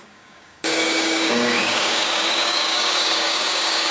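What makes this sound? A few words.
table saw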